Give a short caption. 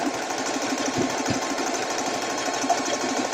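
Electric sewing machine zigzag-stitching fabric: a few faint clicks and rustles of fabric handling.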